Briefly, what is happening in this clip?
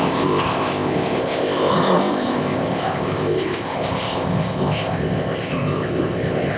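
Several dirt-track race car engines running laps together, their pitch rising and falling as the cars accelerate, back off and pass.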